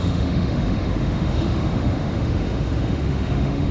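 Steady hum of city street traffic, with cars and trams passing and no single vehicle standing out.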